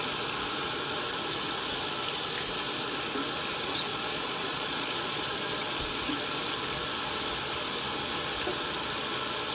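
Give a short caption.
Kitchen faucet running a steady stream of water into a stainless steel sink with soap suds.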